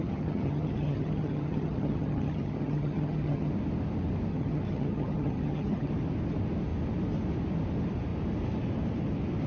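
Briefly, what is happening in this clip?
Steady loud noise of a jet airliner's engines and rushing air, heard from inside the cabin during the climb after takeoff.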